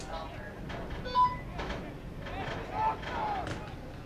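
Distant voices of players and spectators shouting and calling out across an outdoor soccer field, with a short, loud call about one and a half seconds in and another just after three seconds.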